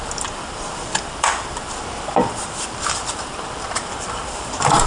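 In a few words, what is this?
handling noise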